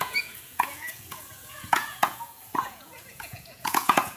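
Small rubber handball slapped by hand and hitting the wall and court surface in a fast rally: a string of sharp slaps and knocks, about seven in four seconds, with two close together near the end.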